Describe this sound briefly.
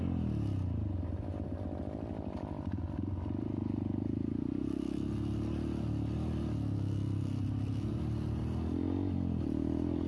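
Trail motorcycle engine running under way on a dirt track, its pitch rising and falling several times with the throttle.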